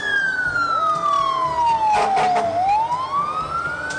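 Fire-engine siren wailing: a slow falling sweep over about three seconds, then rising again near the end, with a short rattling noise about two seconds in.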